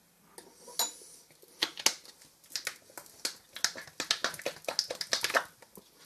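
An irregular run of sharp clicks and taps from kitchen items being handled, starting about half a second in, coming thick and fast in the middle and stopping shortly before the end.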